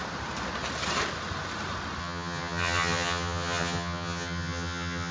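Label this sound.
excavator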